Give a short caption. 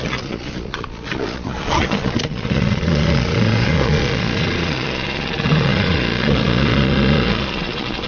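Small tiller outboard motor on a skiff, which has been stalling out, being restarted.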